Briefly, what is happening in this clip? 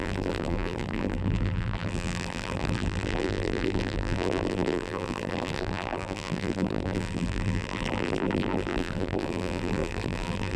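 Mountain bike ridden along a dirt singletrack: tyres rolling and crunching over the trail, with frequent short knocks and rattles from the bike over bumps, and wind buffeting the microphone.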